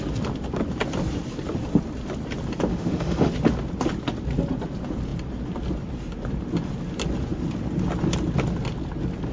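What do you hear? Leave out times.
Vehicle creeping over a rough, overgrown forest track.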